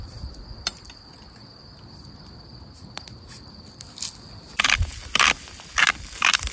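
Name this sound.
campfire embers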